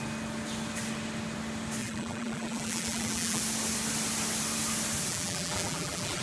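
Core-making line machinery running in a factory hall: a steady mechanical noise with a constant low hum that stops about five seconds in. A hiss rises from about three seconds in and fades before the end, with a few faint clicks.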